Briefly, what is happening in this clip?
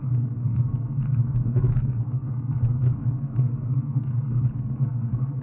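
Steady low rumble of wind and road noise picked up by a camera riding on a bicycle over wet tarmac, with scattered short clicks and knocks from bumps along the way.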